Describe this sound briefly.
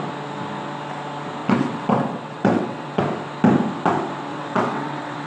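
Boxes knocking and thudding against the stack as they are handed up and packed into a truck's cargo bay, about a dozen sharp knocks at uneven intervals, each with a short echo.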